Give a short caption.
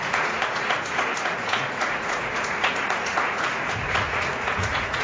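Audience applauding.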